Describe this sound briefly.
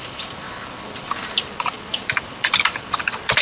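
Computer keyboard being typed on as a command is entered: a few separate keystrokes.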